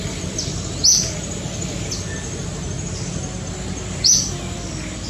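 A bird giving short, high chirps, two loud ones about three seconds apart with fainter ones between, over a steady background hiss.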